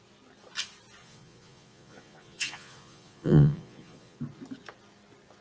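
A person sipping ice water from a foam cup: two short, sharp slurps, then a short low hum that falls in pitch, the loudest sound, followed by a few faint mouth clicks.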